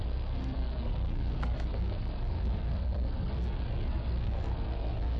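Loud, steady wind buffeting on the camera microphone: a continuous low rumble with a hiss over it.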